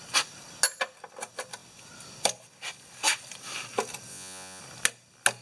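Ratchet and socket clicking in short, irregular strokes as the drain plug is loosened on an engine's oil pan: a dozen or so sharp metal clicks.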